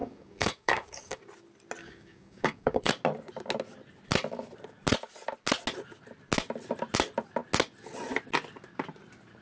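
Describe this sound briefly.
Irregular sharp knocks and clicks of wooden boards being picked up, set down and butted together on a wooden worktable.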